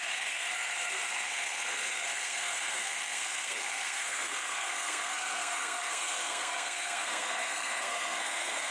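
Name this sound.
steam locomotive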